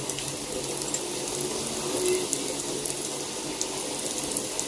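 Besan-battered onion pakoras frying in hot oil in a kadhai: a steady sizzle with many small scattered pops.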